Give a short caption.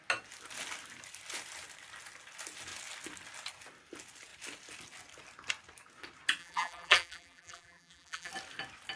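Tableware sounds while eating: wooden chopsticks clicking and tapping on ceramic plates and bowls, with a few ringing clinks of dishes, and rustling as plastic-gloved hands pull apart boiled chicken.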